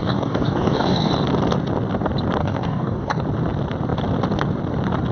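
Steady wind rushing over the microphone, mixed with engine and road noise from a motorbike moving along at road speed.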